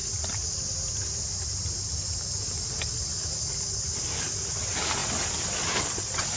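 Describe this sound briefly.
Steady, high-pitched insect chorus with a few brief soft rustles scattered through it.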